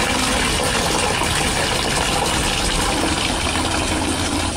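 Hot cooking water from a pot of boiled taro pouring in a steady stream into a plastic bucket, the splashing fill growing a little quieter toward the end.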